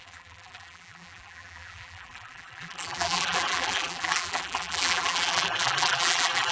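A low steady engine hum, then about three seconds in a sudden loud rush of cracking and splintering as the old wooden barn, with its corrugated metal roof, gives way and begins to collapse.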